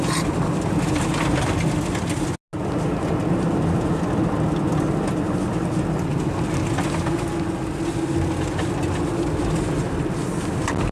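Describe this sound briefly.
Car engine and tyre noise heard from inside a moving car.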